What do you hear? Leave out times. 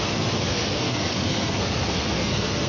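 Waterfall: white water cascading over rocks in a steady, unbroken rush.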